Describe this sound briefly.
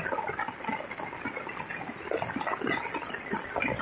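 Rain falling.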